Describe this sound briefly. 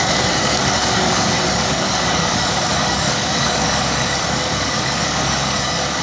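Engine of a small crawler tractor running steadily while it pulls a rotary tiller through a flooded rice paddy, fading gradually as the tractor moves away.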